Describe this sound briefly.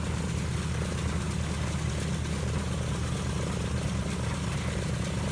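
Douglas C-47's Pratt & Whitney R-1830 Twin Wasp radial engine and propeller running steadily during a ground engine run, a deep, even rumble that holds level throughout.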